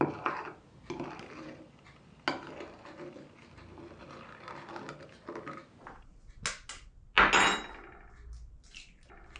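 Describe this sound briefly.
Hand-mixing kitchen sounds: a spoon scraping and stirring flour and milk in a ceramic bowl.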